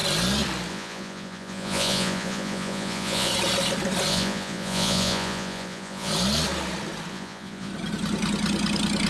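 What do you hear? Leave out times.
The 1941 Chevrolet rat rod's engine, blipped by hand at the carburetor throttle linkage.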